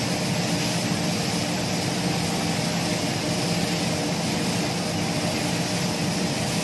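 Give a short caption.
Gravity-feed air spray gun hissing steadily as it lays a thin first coat of paint at about half trigger, with a steady low motor hum underneath.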